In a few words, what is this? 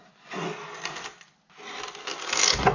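draw knife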